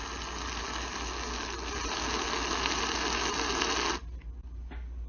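Aerosol can of shaving cream hissing as foam is sprayed out. The hiss grows louder about halfway through and cuts off abruptly near the end.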